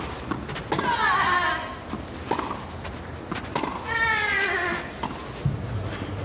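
Tennis rally on clay: a ball is struck about five times at an even back-and-forth pace. On two shots a woman player lets out a long shriek that falls in pitch.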